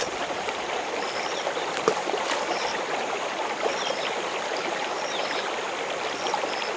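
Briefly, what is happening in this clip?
Camping pot being rinsed by hand in a shallow stream: splashing and sloshing water, with sharp splashes, over the steady running of the stream.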